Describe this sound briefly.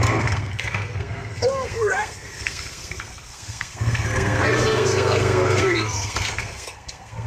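A small ride-on vehicle's motor running as it is driven slowly over grass, a steady low hum with a whine above it that grows louder in several stretches and eases back in between.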